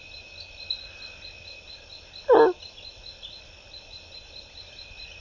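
Night insect chorus pulsing steadily, about five pulses a second, with one short, loud call from a barred owl about halfway through.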